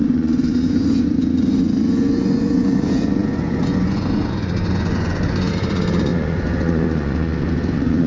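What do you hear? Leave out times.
Dirt bike engines running while riding along, the nearest engine loud and close, its note holding fairly steady with small rises and falls.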